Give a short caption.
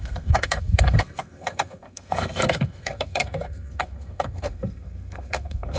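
Small metal wrench clicking and scraping against a 7 mm bolt as it is worked loose by hand, a string of irregular sharp metal clicks.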